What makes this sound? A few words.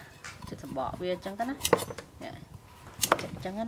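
cutting board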